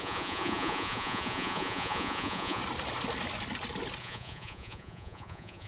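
Half of a cut-away toilet, its open side sealed with plexiglass, flushing: water rushes from the tank into the bowl, strongest for about four seconds, then dies away. The flow hits the plexiglass instead of swirling, and the bowl does not flush away.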